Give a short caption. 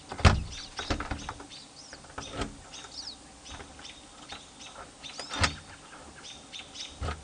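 Door lockset hardware being fitted to a steel exterior door: scattered clicks and knocks.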